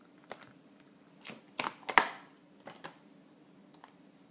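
Clear plastic stamp case and acrylic stamp block being handled on a craft table: about half a dozen light clicks and taps, the loudest about two seconds in.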